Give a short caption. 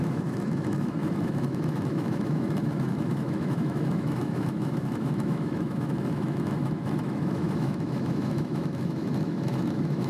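Passenger aircraft's engines and runway rumble heard inside the cabin during the takeoff roll.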